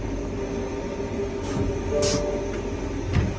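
Double-deck regional train running, heard as a steady low rumble inside the carriage, with several short, sharp hisses spread through it.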